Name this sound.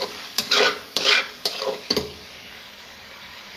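stirring pan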